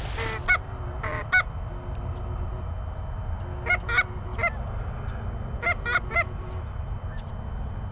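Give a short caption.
Canada geese honking.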